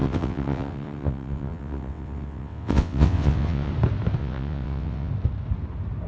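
Aerial fireworks bursting: sharp bangs coming in clusters, the loudest group about two and a half seconds in and another near the end, with a low rumble between them.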